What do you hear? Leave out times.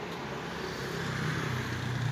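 Passing road traffic on a city street.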